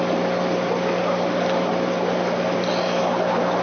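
Aquarium filtration running in a fish room: water bubbling and trickling over a steady low mechanical hum.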